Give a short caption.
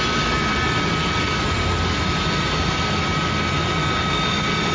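Steady rumble of a long freight train of tank cars rolling past.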